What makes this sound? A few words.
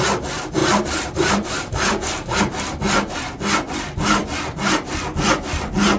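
handsaw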